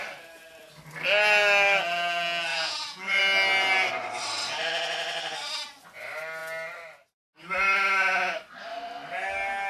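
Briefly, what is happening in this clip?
A goat bleating over and over.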